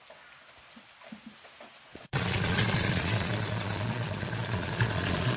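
Hand-operated sewing machine running at a steady pace, a fast even clatter over a low hum. It cuts in suddenly about two seconds in, after a stretch of faint scattered clicks.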